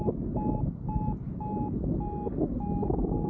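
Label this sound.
variometer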